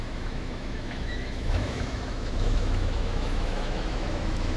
Ascolto il tuo cuore, città. I listen to your heart, city. Several chapters **SCROLL DOWN FOR ALL RECORDINGS ** - Round Midnight Ferragosto walk back home in the time of COVID19: soundwalk.
"Round Midnight Ferragosto walk back home in the time of COVID19": soundwalk.
Chapter CLXXX of Ascolto il tuo cuore, città. I listen to your heart, city
Friday, August 14th, 2021. More than one year and five months after emergency disposition due to the epidemic of COVID19.
Start at 11:46 p.m. end at 00:45 a.m. duration of recording 48’55”
As binaural recording is suggested headphones listening.
The entire path is associated with a synchronized GPS track recorded in the (kmz, kml, gpx) files downloadable here:
This path is the same as the second path of one year before, August 14th, 2020: